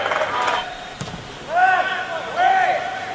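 Two faint, short calling voices, about one and a half and two and a half seconds in, over low steady background noise.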